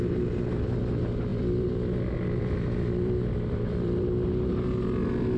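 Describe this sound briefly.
Single-cylinder 125 cc mini bike engine running steadily under way.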